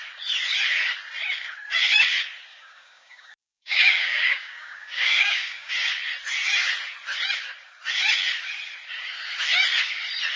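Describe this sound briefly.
Gang-gang cockatoo calling over and over with harsh, rasping creaks.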